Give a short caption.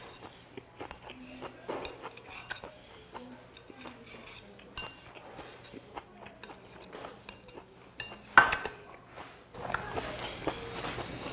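Close-up eating sounds: chewing and biting, with light clinks of a metal spoon and chopsticks against a stainless steel rice bowl and dishes.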